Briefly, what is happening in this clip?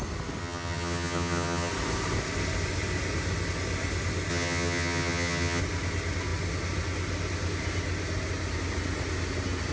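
Motorboat engine running steadily at towing speed, a low drone with water rushing in the wake.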